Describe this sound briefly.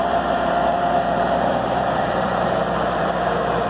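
Bobcat 753 skid-steer loader's diesel engine running steadily, with a steady whine coming in and dropping out several times as the hydraulics work the loader arms and bucket.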